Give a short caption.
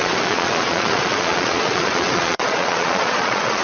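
Steady rush of falling, splashing water.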